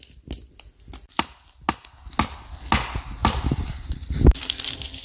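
Wooden knocks of a stake being hammered into the forest floor, about seven strikes roughly half a second apart, the last one the loudest.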